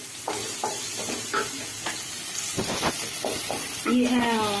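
Chopped onions sizzling in oil in an aluminium kadai, stirred with a wooden spatula that scrapes and knocks against the pan several times. A voice is heard briefly near the end.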